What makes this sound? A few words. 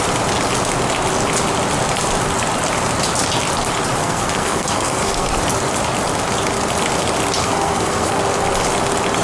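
rain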